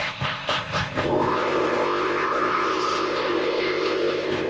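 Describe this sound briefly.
Steam whistle of Iowa Interstate's 2-10-2 steam locomotive #6988, a Chinese-built QJ.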